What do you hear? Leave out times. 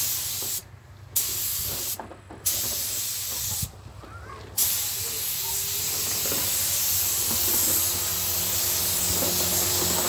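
Pneumatic paint spray gun hissing steadily while a coat of paint goes on.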